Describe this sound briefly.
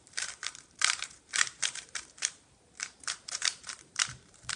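A GTS3 M magnetic 3x3 speed cube clicking and clacking as its layers are turned quickly by hand to scramble it. The sharp clicks come in irregular runs of turns.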